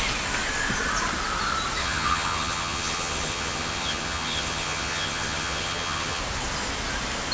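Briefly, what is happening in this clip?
Steady high-pitched insect drone in rural outdoor ambience.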